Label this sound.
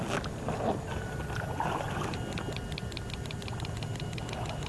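fish stunner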